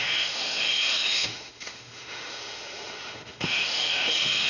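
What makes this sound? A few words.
hand plane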